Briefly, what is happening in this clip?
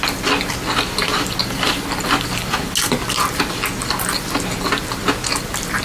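Close-miked eating sounds of a person biting and chewing crispy fried chicken: irregular wet mouth clicks, smacks and crunches.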